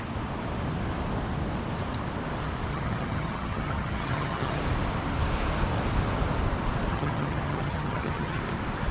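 Steady wind buffeting the microphone over the wash of surf, with a brighter hiss swelling around the middle.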